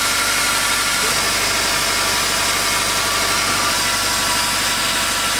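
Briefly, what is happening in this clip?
A yacht's inboard diesel engine running steadily, heard close up from its open engine compartment.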